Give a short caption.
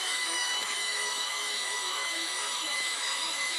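An RC tipper truck's small electric tipping motor whines steadily and high while the raised tipper body is lowered.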